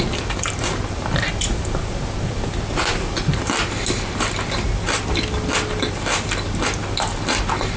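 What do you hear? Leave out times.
Close-miked chewing of crunchy raw salad of red cabbage and iceberg lettuce: a stream of irregular crisp crunches, a couple of them louder than the rest.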